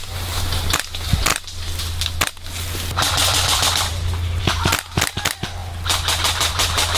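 Airsoft guns firing: irregular single shots and short quick strings of sharp cracks, coming faster in the second half.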